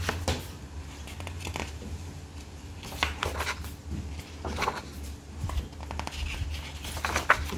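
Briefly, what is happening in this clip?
Pages of a paper colouring book being turned by hand: several rustling swishes and flaps of paper, one after another.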